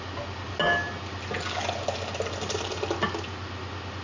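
A sharp clink about a second in, then thin green blended salsa of tomatillos, greens and broth pouring from a blender jar into a glass bowl.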